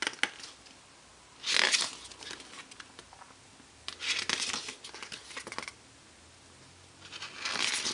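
Pages of a sturdy paper CD booklet being turned by hand: a crisp papery rustle with each turn, about four times, with short quiet gaps between.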